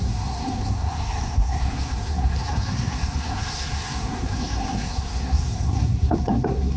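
Water sizzling and bubbling in hot tomato masala in a metal karahi as it is stirred with a wooden spoon. A few short knocks come near the end.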